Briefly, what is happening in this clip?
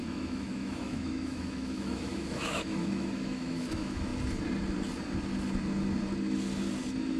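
Benchtop wood lathe running with a steady motor hum and high whine while a shop towel rubs finish onto the spinning wooden vase.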